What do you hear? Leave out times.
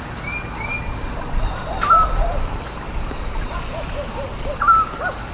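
Crickets chirping in a steady pulsing chorus over a low rumble of wind.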